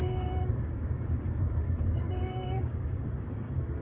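Steady low rumble of engine and road noise inside a Toyota car's cabin as it drives slowly in traffic. Two short steady tones sound over it, one near the start and one about two seconds later.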